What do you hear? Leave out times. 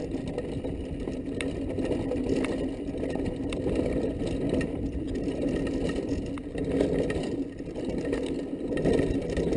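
Mountain bike running fast down a dirt trail: a steady rumble of tyres on dirt, broken by knocks and rattles as the bike hits bumps.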